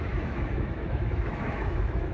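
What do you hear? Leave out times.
Steady road and engine rumble heard inside a moving car's cabin, with some wind noise.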